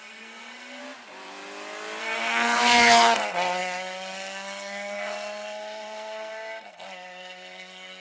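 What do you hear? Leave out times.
Rally car engines at full throttle.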